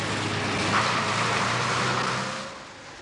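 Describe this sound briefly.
A road vehicle's engine running with tyre hiss on a wet road, growing louder as it comes close.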